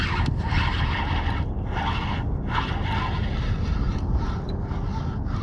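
Spinning reel being cranked to bring in a hooked fish, over a steady low rumble.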